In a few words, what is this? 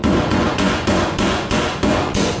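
hammer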